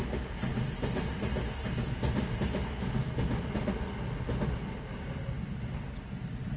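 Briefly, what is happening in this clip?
Japanese railroad-crossing warning bell ringing steadily as a Hankyu electric train approaches and passes over the crossing.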